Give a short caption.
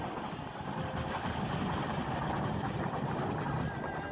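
Passenger train running along the track, heard from an open carriage window.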